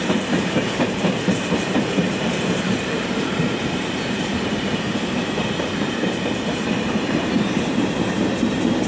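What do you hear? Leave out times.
A long train rolling past on the track, its wheels clattering over the rail joints.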